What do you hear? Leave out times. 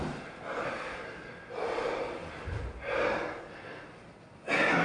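Heavy breathing from hard physical exertion.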